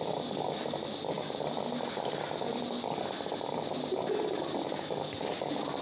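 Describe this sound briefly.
Operating-theatre background noise, a steady hiss and crackle, with a few faint clicks of steel surgical instruments being handled during skin suturing.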